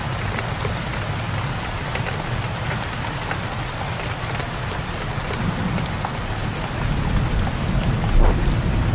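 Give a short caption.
Steady rain with rolls of thunder.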